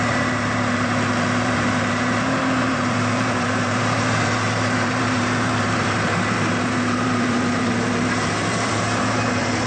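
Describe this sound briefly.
Cat Challenger 55 tracked tractor's Caterpillar 3126 diesel engine running steadily under load as it pulls a disk harrow through soil.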